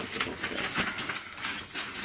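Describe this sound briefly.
Clear plastic bag crinkling and cardstock pieces rustling as paper cut-outs are handled and slipped into the bag, in a dense run of irregular crackles.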